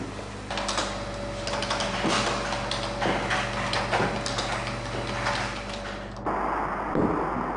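Office room hum with a computer keyboard being typed on: irregular light clicks over a faint steady tone. Near the end comes a single sharp footstep of a leather shoe on a tiled floor.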